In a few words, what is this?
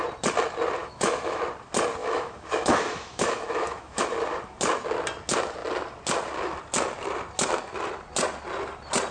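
paintball marker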